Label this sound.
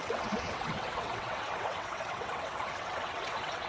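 stream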